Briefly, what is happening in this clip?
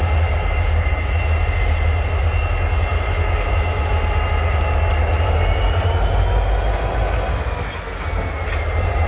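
Norfolk Southern diesel switching locomotives running, a continuous heavy low engine rumble with a steady high whine.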